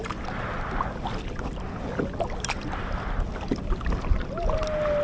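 Kayak paddle strokes dipping and splashing in lake water at a regular pace, with small knocks and drips. Near the end a single steady whistle-like tone begins with a short rise and holds.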